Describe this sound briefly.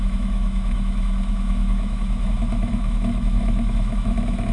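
Robin DR400 light aircraft's piston engine and propeller running steadily at low taxi power, heard from inside the cockpit.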